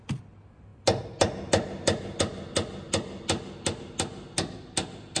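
Hammer tapping a tool held against the steering idler arm bearing nut: one knock, then a steady run of about three sharp, ringing metal-on-metal strikes a second, to free the nut and its locking tab.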